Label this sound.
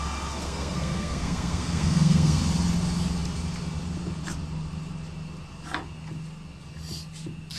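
plastic parts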